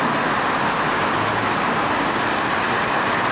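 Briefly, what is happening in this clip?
Keihanna Line electric train coming along the track at low speed.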